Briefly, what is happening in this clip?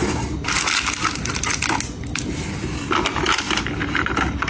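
Plastic-wrapped supplies rustling and clicking as they are handled and packed into clear acrylic drawers.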